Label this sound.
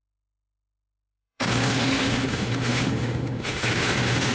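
plastic sheet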